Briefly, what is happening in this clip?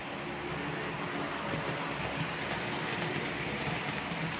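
HO scale model train of ballast hoppers, most still on plastic wheels, rolling past close by.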